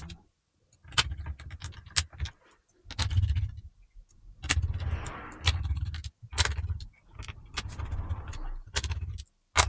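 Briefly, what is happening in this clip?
Laptop being reassembled by hand: plastic case parts and small screws clicking and rattling under a screwdriver in about fifteen short bursts, each with sharp clicks over a low rumble, broken by brief silences.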